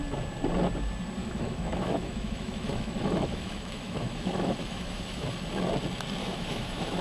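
Heavy rain heard from inside a running car, with the engine's low rumble underneath and a regular beat about every second and a quarter.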